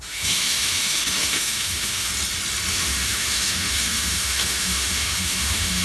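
Kitchen tap running onto strawberries in a stainless-steel colander in a metal sink, rinsing them: a steady hiss of running water that starts about half a second in.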